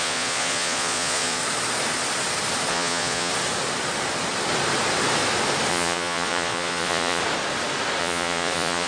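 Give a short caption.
Steady rush of sea waves, rising and easing in slow swells.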